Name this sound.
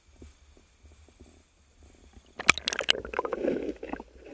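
water splash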